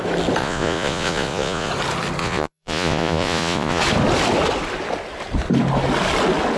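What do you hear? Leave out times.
River water sloshing and splashing close to the microphone.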